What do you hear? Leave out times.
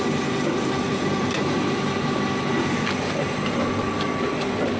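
Hata Iron Works HT-AP15SS-U 15-station rotary tablet press running at its minimum turret speed.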